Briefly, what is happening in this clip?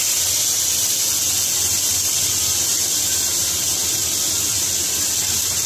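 Ground masala frying in hot oil in a kadhai: a loud, steady sizzle that bursts up just after the spices go into the oil, eases a little.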